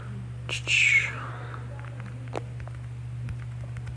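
A person's short breathy, whisper-like sound about a second in, over a faint low steady hum, with a few faint clicks.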